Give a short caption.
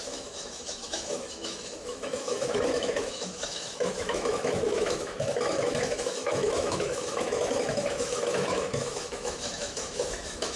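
Hand whisk beating egg yolks, sugar and cornstarch in a bowl for crème pâtissière.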